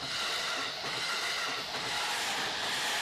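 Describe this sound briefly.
JR East E217-series electric commuter train running past close by: a loud, steady rush of wheel and rail noise.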